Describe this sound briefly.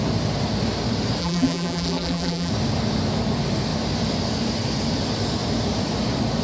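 Steady rumble of a paint booth's ventilation fans.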